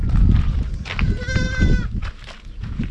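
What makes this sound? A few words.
goat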